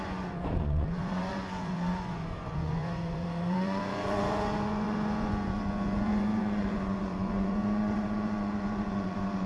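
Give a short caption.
Snowmobile engine running under way, its pitch rising and falling with the throttle.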